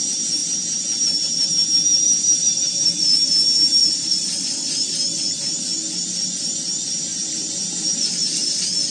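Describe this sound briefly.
Remington Balder Pro electric head shaver running against the side of the scalp, shaving off stubble. Its motor gives a steady high-pitched whine that wavers slightly, with a hiss over it and a low hum beneath.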